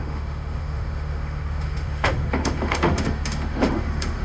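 A vehicle engine idling steadily with a low hum, with a run of sharp clicks and knocks starting about halfway through.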